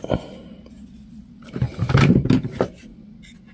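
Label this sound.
battery case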